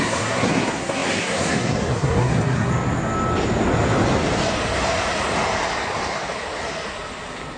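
Networker Turbo diesel multiple unit running past close by, its wheels and engines loud for several seconds, then fading away as it leaves.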